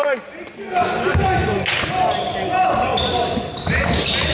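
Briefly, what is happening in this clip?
Basketball game sounds in a large sports hall.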